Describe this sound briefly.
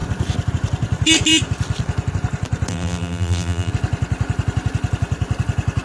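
Small motorcycle engine running while riding over a dirt track, with wind on the microphone.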